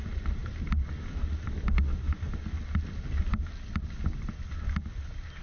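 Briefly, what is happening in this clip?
Wind buffeting a camera microphone carried on a moving bicycle: a low, uneven rumble that swells and sags, with occasional small knocks.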